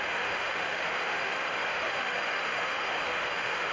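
Steady rushing cabin noise in the flight deck of an Airbus A340 in flight: airflow and engine noise as an even hiss, with a faint steady high whine running under it.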